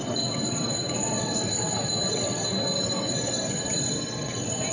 Slovenska cesta, Ljubljana, Slovenia - Protest from the balconies goes to the wheels / Protest z balkonov gre na kolesa
After weeks of silence..... Ljubljana is very much alive again and it shows:
DON'T TAKE OUR FREEDOM TO US!
In the weeks when we, as a society, are responding jointly to the challenges of the epidemic, the government of Janez Janša, under the guise of combating the virus, introduces an emergency and curtails our freedoms on a daily basis. One after the other, there are controversial moves by the authorities, including increasing police powers, sending troops to the border, spreading false news about allegedly irresponsible behavior of the population, excessive and non-life-limiting movement of people, combating hatred of migrants, eliminating the most precarious from social assistance measures, spreading intolerance and personal attacks on journalists and press freedom.